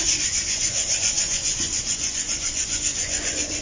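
Palms rubbed briskly together, an even, rapid swishing of skin on skin at several strokes a second, warming the hands before they are cupped over the eyes. It stops just before the end.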